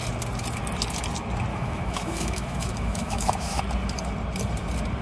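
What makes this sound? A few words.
food packaging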